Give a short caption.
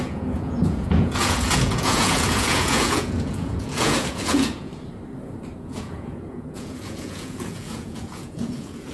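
Grocery packets being stacked inside a low kitchen cabinet: packaging rustling with a few knocks.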